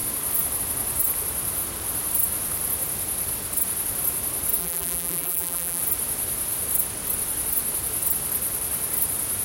wooden pier, boats, waves - summer lawn
stafsäter recordings.
recorded july, 2008.
sweden